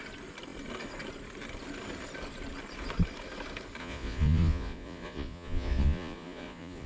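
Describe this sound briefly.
Mountain bike rolling along a rough dirt and grass singletrack: a steady noise of tyres and riding, with scattered low thumps and rattling clicks as the bike goes over bumps.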